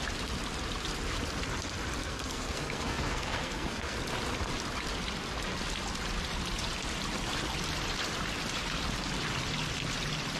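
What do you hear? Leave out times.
Light rain pattering and water dripping onto wet rock and mud, a steady hiss scattered with small sharp drips, along with the hiker's footsteps on the wet trail.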